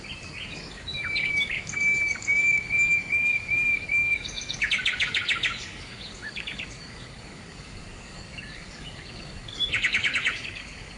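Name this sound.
bird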